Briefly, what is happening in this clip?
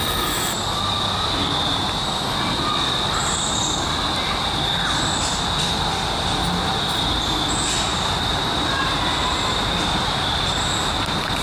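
Insects chirring steadily.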